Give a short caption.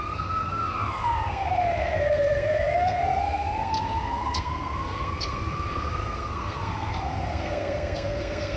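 Wailing emergency-vehicle siren.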